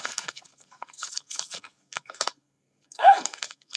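A deck of tarot cards being shuffled and handled by hand: a run of short, dry papery rustles and snaps. A little after three seconds comes a brief vocal sound.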